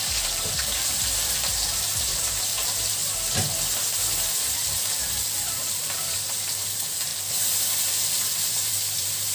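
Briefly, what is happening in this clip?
Chopped onions sizzling in hot mustard oil in an aluminium kadai, a steady hiss.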